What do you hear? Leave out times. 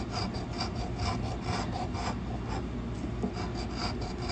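A large metal coin scraping the latex coating off a scratch-off lottery ticket.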